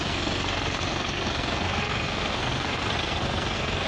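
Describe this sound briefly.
Diesel engine running steadily while it is fed cleaning fluid from a purging canister during an engine-decarbonising (purge) treatment.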